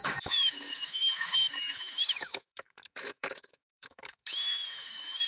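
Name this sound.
slag cleaning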